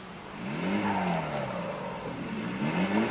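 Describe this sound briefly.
Car engines revving, the pitch rising and falling in repeated arcs.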